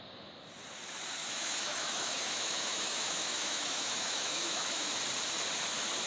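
Small mountain stream tumbling in little cascades over mossy rocks, a steady rush of water that swells up about half a second in after a faint hiss.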